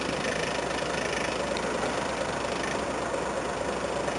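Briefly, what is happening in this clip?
Military truck's diesel engine running at low revs while the truck is manoeuvred slowly on a railway flat wagon.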